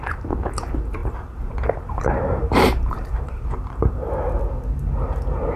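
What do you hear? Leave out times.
A person chewing and biting a sauced chicken wing close to the microphone.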